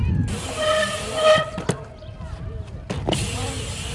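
Mountain bike tyres rolling and rushing over concrete skatepark transitions. There is a sharp knock about two seconds in and another just after three seconds, as the bike lands or hits the lip.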